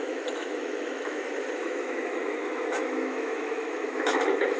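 JCB JS140 tracked excavator running steadily as its arm works, with a short burst of knocks and scraping as the bucket digs into the soil about four seconds in.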